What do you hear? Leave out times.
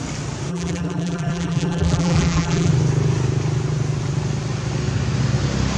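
Road traffic: a steady low engine rumble that swells as vehicles pass. Later on, one short horn toot stands out as the loudest sound.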